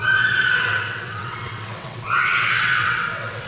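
A young child's high-pitched crying: two drawn-out, wavering wails, the first just after the start and the second from a little past halfway, over a low steady hum.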